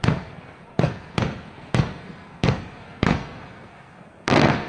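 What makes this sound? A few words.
fireworks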